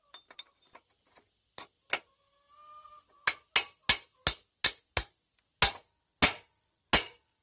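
Hand hammer striking the steel pin and linkage of an old ditcher backhoe. A few light taps and two harder blows are followed by a run of about nine sharp, ringing metal-on-metal blows, a few per second.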